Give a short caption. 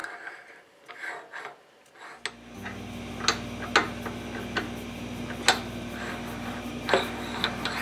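The jaws of a self-centering four-jaw lathe chuck scrape and click as a chuck key turns the scroll, with irregular metal-on-metal rasping and several sharp clicks.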